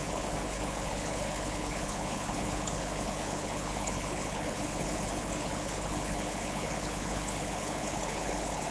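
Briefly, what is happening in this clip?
Aquarium water bubbling and trickling steadily, with a constant low hum underneath.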